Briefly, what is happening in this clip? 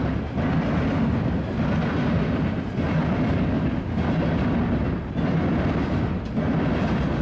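Loaded coal train of hopper cars rolling past.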